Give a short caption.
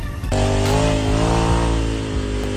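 Off-road vehicle engine revving.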